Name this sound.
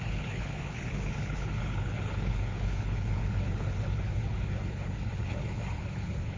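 truck engine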